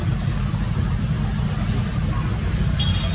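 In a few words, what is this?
ambient noise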